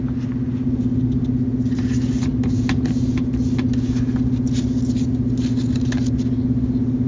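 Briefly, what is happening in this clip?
Construction-paper cutouts being handled and pressed down by hand as they are glued on: scattered soft rustles and rubs with a few sharp little clicks, over a steady low hum.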